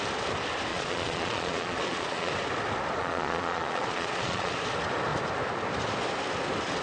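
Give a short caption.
Steady, loud rush of wind buffeting the microphone, mixed with road noise from a moving vehicle.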